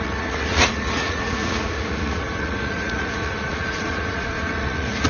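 Hydraulic aluminum-chip baler running with a steady hum of several fixed tones as the pressed block of aluminum turnings is pushed out of the press. There is one sharp metallic clank about half a second in and a lighter click near the end.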